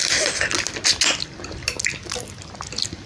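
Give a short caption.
Close-miked eating sounds: instant noodles in spicy broth slurped, with wet chewing and scattered sharp clicks and crackles as crab shell is picked apart.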